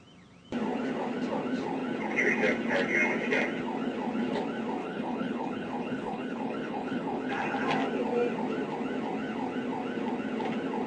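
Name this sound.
police siren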